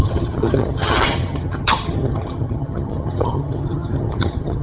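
A person biting into corn on the cob and chewing close to the microphone, with a few soft crunches and mouth sounds.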